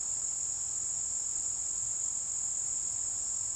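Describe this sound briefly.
A steady, high-pitched insect chorus trilling without a break.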